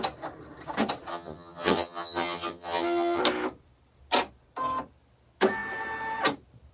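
Home embroidery machine stitching a placement line: irregular clicks from the needle and short stretches of motor whine, stopping and starting with brief pauses.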